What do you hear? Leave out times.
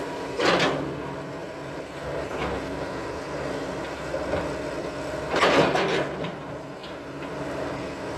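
Crawler excavator's diesel engine running steadily under hydraulic load while its bucket shoves and drags coconut palm trunks down an earth bank.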